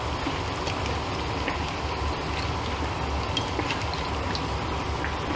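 Breaded sandwich deep-frying in hot oil in a wok: a steady sizzle with scattered small pops and crackles.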